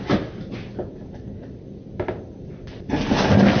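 A cardboard box being opened by hand: a few faint clicks and scrapes, then a rustle of cardboard and packing near the end.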